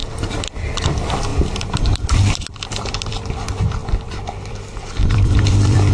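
Four-week-old Chesapeake Bay retriever puppies eating soft weaning food from a shared bowl: wet lapping and chewing with scattered sharp clicks, the loudest cluster about two and a half seconds in.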